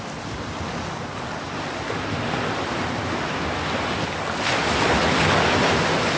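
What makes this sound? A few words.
ocean waves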